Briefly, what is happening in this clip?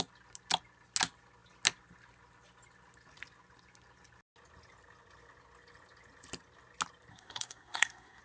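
Fluffy slime being squeezed and poked by hand, giving short wet pops and clicks.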